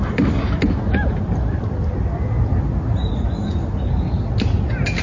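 Waterfowl on the lake calling a few times in short calls, over a steady low rumble of background noise, with a few brief knocks.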